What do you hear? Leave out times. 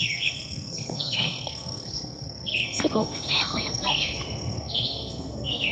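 Insects calling.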